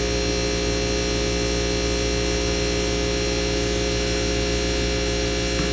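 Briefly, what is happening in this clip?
Steady electrical mains hum with faint hiss, unchanging throughout; no tool clicks or knocks stand out.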